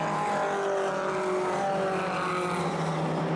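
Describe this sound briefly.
A field of four-cylinder Pro Stock race cars running laps on a short oval track. Several engines are heard at once, their pitch rising and falling again and again as the cars accelerate and lift through the turns.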